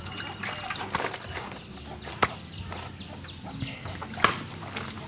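A few sharp chops of a blade cutting up a goat carcass, irregularly spaced, over birds chirping and chickens clucking.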